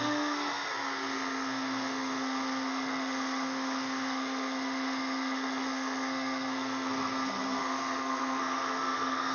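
DeWalt compact router on a CNC machine switched on: it spins up within about half a second and settles into a steady whine at full speed.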